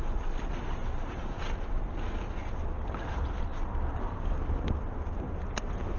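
Wind buffeting the microphone in an uneven low rumble, with faint rustling of large lime leaves as a hand works through the foliage, and one sharp click near the end.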